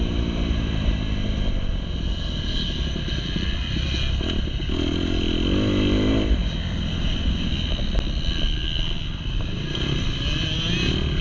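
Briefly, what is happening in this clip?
2019 Kawasaki KX250's four-stroke single-cylinder engine being ridden hard on a motocross track, its pitch repeatedly rising under throttle and dropping off between gear changes and corners.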